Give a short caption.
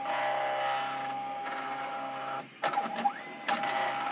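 CNC milling machine's axis drive motors running with a steady whine as the table moves a touch probe through an automatic hole-centre-finding routine.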